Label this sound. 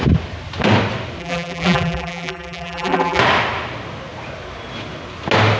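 knocking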